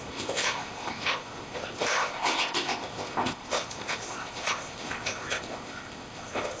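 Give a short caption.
Dishes and utensils clinking and knocking irregularly, as of someone eating from a plate.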